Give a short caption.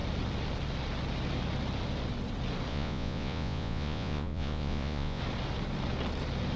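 Heavy rain hissing steadily, with the low, even rumble of a car driving on a wet road: engine and tyre noise.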